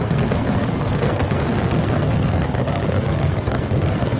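Fireworks display with many shells bursting at once: a dense, unbroken run of overlapping bangs and crackling pops.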